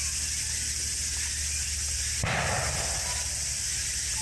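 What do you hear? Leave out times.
Steady high-pitched insect chirring.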